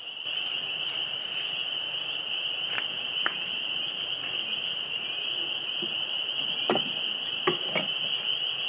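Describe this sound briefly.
Spring peepers calling in a dense, steady, high-pitched chorus.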